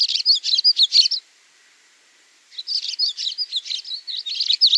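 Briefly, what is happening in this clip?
A songbird singing phrase after phrase of quick, high twittering notes.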